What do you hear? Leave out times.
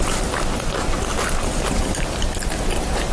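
Close-miked chewing and biting of a mouthful of food, with frequent short crunches and clicks throughout.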